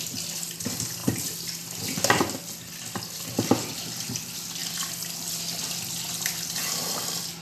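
Kitchen tap running into an aluminium pot while hands turn and rinse salted pork pieces, with a few knocks against the pot. The running water stops near the end.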